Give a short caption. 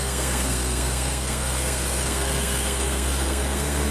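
Borewell drilling rig at work, its motor and the air compressor that drives the drill running as a loud, steady drone that shifts in pitch a few times.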